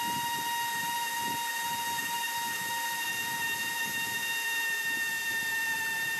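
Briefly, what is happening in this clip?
Blue-Point right-angle air drill running without a break as it bores a bolt hole through a welded steel tool rack. It makes a steady whine over a hiss of air.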